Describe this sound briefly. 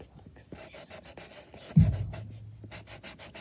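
Marker scribbling on paper in many short, quick strokes, colouring in a solid shape.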